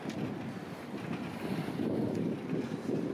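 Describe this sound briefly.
Wind buffeting the microphone of a camera riding along on a moving bicycle, over a low rumble of the ride.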